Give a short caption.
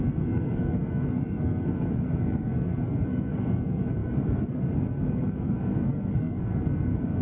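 Steady drone of an airliner's engines and rushing air heard inside the cabin in cruising flight, with a few faint steady tones on top.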